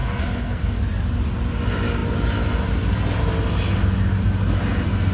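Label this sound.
bird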